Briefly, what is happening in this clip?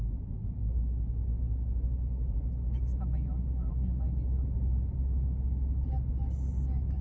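Car cabin road noise while driving.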